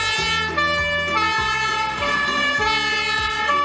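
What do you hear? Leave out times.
Fire engine's two-tone siren, alternating steadily between a high and a low note.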